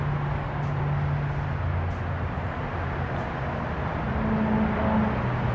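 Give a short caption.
A steady low engine hum with a constant rushing noise over it.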